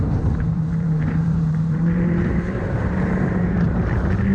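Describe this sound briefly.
A boat's engine running at low revs.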